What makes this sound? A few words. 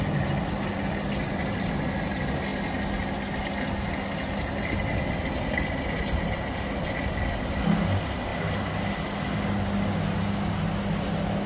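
mechanical hum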